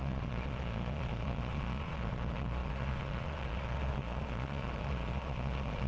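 Quad City Challenger II ultralight's engine and propeller running steadily in cruise, a constant drone with wind noise over it.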